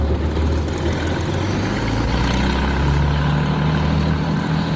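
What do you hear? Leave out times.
Naturally aspirated air-cooled Porsche 911 flat-six accelerating.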